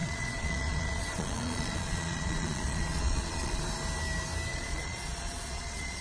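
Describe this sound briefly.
Electric hair clippers fitted with a number two guard, running with a steady buzz as they cut hair.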